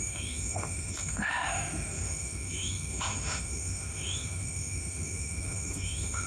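Crickets chirring steadily in high, thin tones. A short breath-like rush of noise comes about one and a half seconds in.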